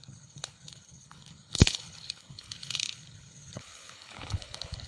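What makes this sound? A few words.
campfire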